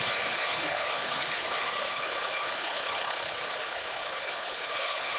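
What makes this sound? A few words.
helicopter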